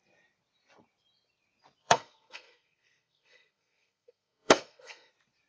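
A lighter splitting maul striking the edge of a log: two sharp blows about two and a half seconds apart, each followed shortly by a smaller knock of wood.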